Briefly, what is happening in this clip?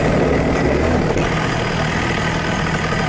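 Rotax Max Evo 125cc two-stroke kart engine running steadily at low revs as the kart rolls slowly through the pit lane.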